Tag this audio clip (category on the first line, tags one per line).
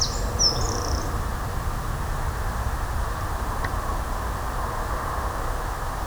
Soundscapes > Nature
phenological-recording
meadow
field-recording
alice-holt-forest
nature
raspberry-pi
soundscape
natural-soundscape